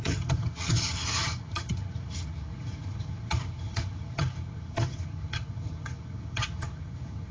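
Stainless steel bench scraper chopping baked potato, its blade tapping against the plate. A quick cluster of taps and a short scrape come first, then single taps about every half second to second.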